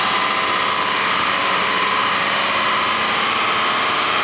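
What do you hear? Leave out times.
Porsche Taycan's electric drive whining as its wheels spin on a roller test stand, over steady tyre-and-roller noise.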